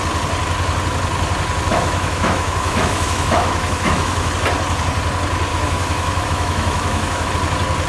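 An engine running steadily at idle with a fast, even pulse and a steady high hum over it.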